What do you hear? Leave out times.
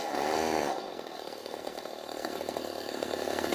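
Two-stroke gasoline chainsaw cutting into a felled durian log. The engine is revved up and down again and again, with long stretches held at high speed.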